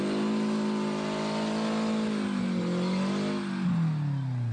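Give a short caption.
Off-road 4x4 engine revved hard to climb out of a mud hole.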